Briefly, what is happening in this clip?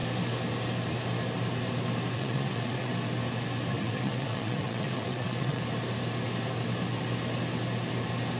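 Fish steaks sizzling steadily as they shallow-fry in oil in a nonstick pan, over a constant low hum.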